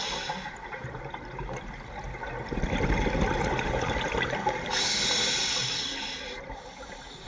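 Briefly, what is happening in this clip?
Scuba diver breathing through a regulator underwater. Each inhale is a short hiss and each exhale a low rush of exhaust bubbles.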